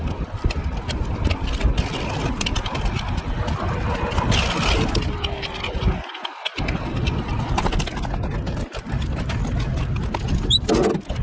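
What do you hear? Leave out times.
Sped-up time-lapse audio of outdoor skating: a continuous rushing noise broken by many clicks and abrupt cuts.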